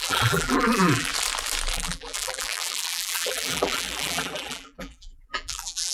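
Crinkling and crumpling of foil trading-card pack wrappers being handled, a dense run of scratchy crackles that thins out about five seconds in, with a little more near the end.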